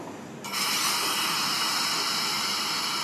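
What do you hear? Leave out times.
S-set double-deck electric suburban train moving off from the platform.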